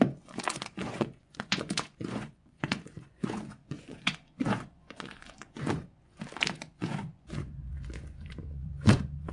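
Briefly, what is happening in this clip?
Hands kneading, squeezing and poking a large mound of fluffy slime made from shaving foam and glue, giving a quick, irregular run of crackling clicks and pops.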